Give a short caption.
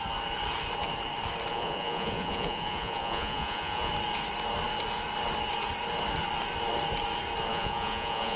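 Mountain bike rolling on a paved lane, heard through an action camera's microphone: uneven wind and tyre rumble, with a steady high whine on top.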